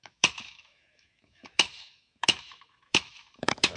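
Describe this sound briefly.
Hatchet blows smashing a plastic toy gun against asphalt.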